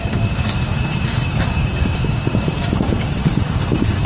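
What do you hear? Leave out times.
Hoofbeats of a ridden horse moving on arena dirt.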